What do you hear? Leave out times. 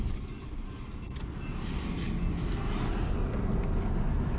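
Car cabin noise while driving: steady low engine, road and wind rumble.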